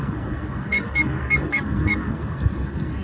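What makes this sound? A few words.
metal detector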